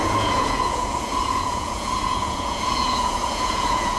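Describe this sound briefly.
TGV IRIS 320 high-speed test trainset passing close by: a steady rush of wheels on rail and air, with a steady high whine over it.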